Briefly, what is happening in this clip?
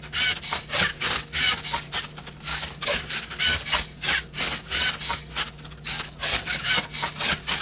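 Lego Mindstorms NXT servo motors whirring through quick short moves as the robot turns and flips a Rubik's Cube.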